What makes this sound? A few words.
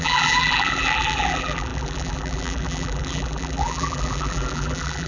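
rooster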